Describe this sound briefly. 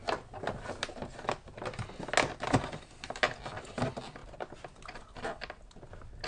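Irregular clicks, taps and rustles of hands handling a car door panel's plastic trim while tucking LED light-strip wiring around the speaker.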